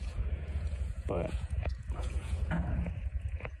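A man says a couple of short words over a low, steady background rumble, with one sharp click near the end.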